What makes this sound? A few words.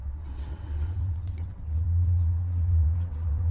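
rumble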